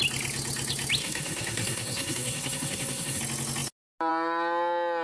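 A vehicle engine runs steadily with a loud hiss, then cuts off suddenly. After a brief gap a cow moos once, a steady call of about a second that drops in pitch at the end.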